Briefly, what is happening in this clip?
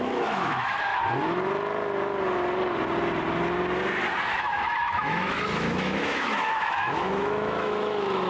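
Dodge Charger's V8 doing donuts.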